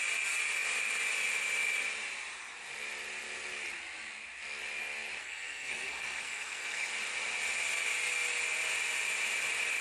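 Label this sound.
power tool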